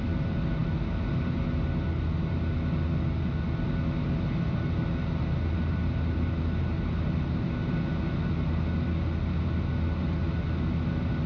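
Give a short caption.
Cabin noise inside a Boeing 737-800 climbing out after takeoff: the CFM56-7B turbofan engines' steady drone, with a deep rumble, several thin steady whining tones and airflow hiss, unchanging throughout.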